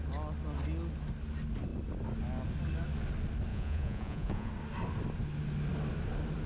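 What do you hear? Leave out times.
Steady low machine rumble with people talking faintly behind it.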